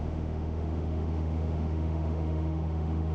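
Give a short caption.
Cessna 172's piston engine and propeller heard from inside the cockpit, running at low power.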